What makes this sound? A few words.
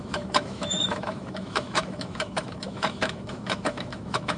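floor jack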